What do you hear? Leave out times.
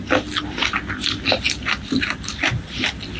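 Close-miked chewing and wet mouth sounds of a person eating spicy chicken curry with rice by hand: a quick, irregular run of sticky smacks and clicks.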